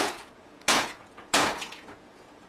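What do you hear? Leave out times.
Claw hammer striking and smashing a junk stereo.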